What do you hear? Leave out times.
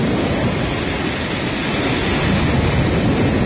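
Loud wind rushing over the phone's microphone during a zipline ride.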